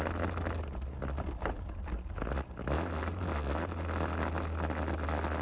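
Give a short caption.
ATV (quad bike) engine running as it rides a bumpy dirt trail, a strong low rumble whose pitch wavers with the throttle, picked up by a GoPro in its waterproof case mounted on the quad, with wind noise and occasional sharp knocks.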